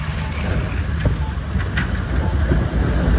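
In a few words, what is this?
traffic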